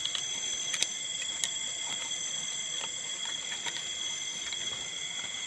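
Steady high-pitched chirring of night insects, several tones sounding together without a break, with a few faint clicks at about one and two seconds in.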